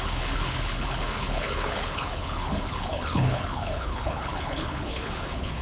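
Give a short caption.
Water glugging as it pours from a plastic bottle into a pot of hot broth: a quick run of falling gurgles over a low steady hum.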